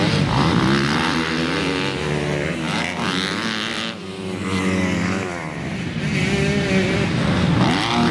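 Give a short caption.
Motocross dirt bike engines revving hard, their pitch climbing and dropping again and again as the riders accelerate, shift and back off over the jump.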